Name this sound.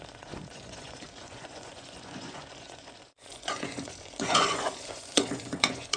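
stirring food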